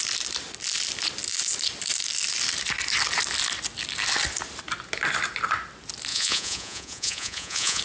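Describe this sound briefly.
Hands squeezing, pulling and stretching slime studded with foam beads, giving irregular crackles, pops and squelches.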